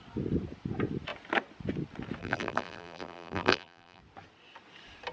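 Metal clicks and knocks from a Minn Kota Ultrex trolling motor's aluminium mount being handled and pivoted up out of its stowed position, with a louder clunk a little before four seconds in, then quieter.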